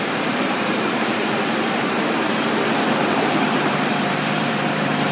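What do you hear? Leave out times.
Milnor continuous batch washer line and the surrounding industrial laundry machinery running: a steady, loud mechanical din with a constant low hum.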